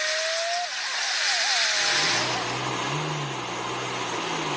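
A white Porsche driven hard, heard from inside the cabin: steady road and wind noise, with the engine note rising and falling from about two seconds in.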